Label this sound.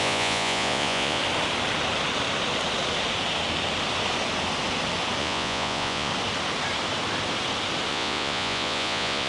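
ambient noise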